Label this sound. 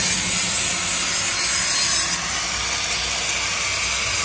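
angle grinder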